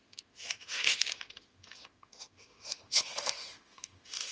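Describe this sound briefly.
Thin Bible pages being turned and leafed through by hand.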